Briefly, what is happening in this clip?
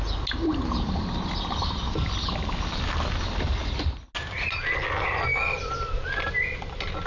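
Molten copper-brass-bronze alloy quenched in a cast-iron pot of sour liquid, hissing and bubbling as it sets into granules.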